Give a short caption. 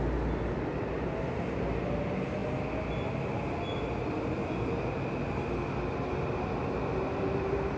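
Metro-North M8 electric multiple-unit train running past on the rails: a steady rumble of wheels with a faint motor whine.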